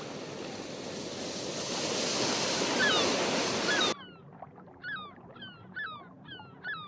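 Ocean surf and wind sound that cuts off abruptly about four seconds in, giving way to a quieter underwater ambience. Through the middle, a series of short, high chirps, each falling in pitch, repeats about twice a second. A low rumble begins to swell near the end.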